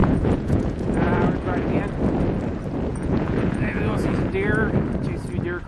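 Bicycle rolling fast over a rough dirt track with a continuous rumble and rattle, and wind buffeting the helmet-mounted microphone. A few short bits of the rider's voice come through.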